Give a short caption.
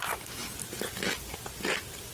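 Close-miked chewing of kakuteki, crunchy cubed daikon radish kimchi.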